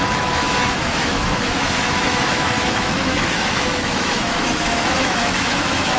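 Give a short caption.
Scale RC hydraulic excavator (CAT 336 model) running its hydraulic pump with a steady whine, a thin tone coming and going as the ripper arm is worked into rocky soil.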